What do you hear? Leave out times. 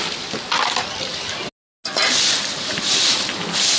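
Wet slush on a street being scraped with a hand tool: repeated scraping, crunching strokes.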